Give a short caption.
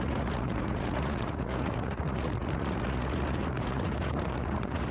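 Loud, steady wind rush buffeting the microphone, with the low rumble of a car driving at speed.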